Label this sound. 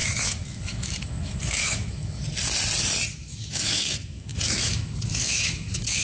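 hacksaw blade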